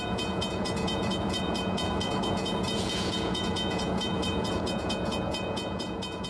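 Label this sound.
train bell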